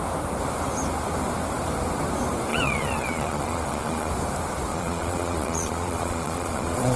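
Common buzzard giving its mewing call, a falling, drawn-out 'peeyow', twice, about three seconds apart, over a steady background hiss. A brief low thump comes near the end.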